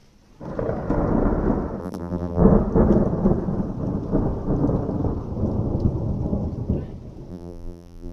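Thunder: a deep rumble breaks in suddenly about half a second in and peaks a couple of seconds later with a sharp crack. It then rolls on and slowly dies away over several seconds.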